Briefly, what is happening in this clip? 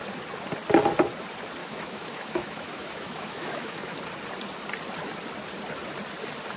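Shallow snowmelt creek running steadily over rocks. A few splashes and knocks stand out.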